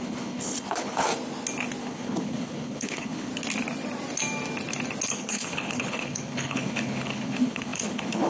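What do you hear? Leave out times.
Small steel parts of a hole saw kit clicking and clinking in the hands as a hole saw is screwed onto its arbor and tightened. Scattered sharp clicks.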